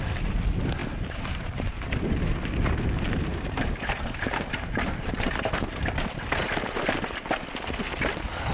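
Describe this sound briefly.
Mountain bike riding down a rocky dirt singletrack: tyres crunching over dirt and stones and the bike rattling and knocking over bumps in an irregular clatter, with wind rumbling on the phone's microphone. A few short high squeaks come through now and then.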